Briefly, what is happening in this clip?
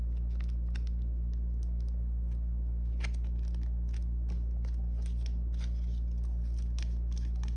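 Photocards being handled and slid into clear plastic binder sleeves: scattered small clicks, scrapes and plastic rustles.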